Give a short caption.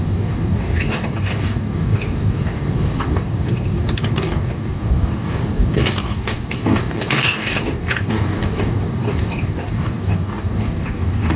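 A person chewing crispy fried chicken nuggets close to the microphone.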